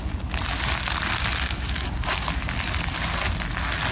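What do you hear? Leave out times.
Pink slime full of small beads being kneaded, pressed and stretched by hand, crackling and crunching steadily with sharp pops now and then.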